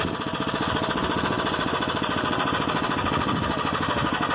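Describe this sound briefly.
Small motorized-bicycle engine running with a fast, even firing rhythm.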